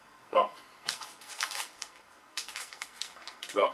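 Crinkling and rustling of packaging in a few short, irregular bursts as a wrapped snack bar is picked up and handled.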